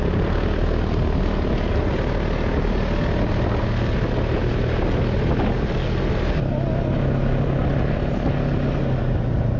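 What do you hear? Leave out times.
Snowmobile engine running steadily as the sled rides along the trail.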